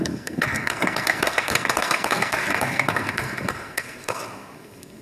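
An audience applauding briefly: a crowd's clapping, with a few sharp single claps standing out, rising quickly and dying away near the end.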